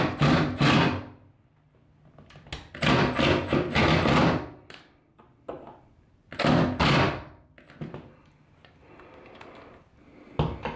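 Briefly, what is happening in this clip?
Cordless drill driving screws into wall studs, run in short repeated trigger bursts in several clusters, with pauses between.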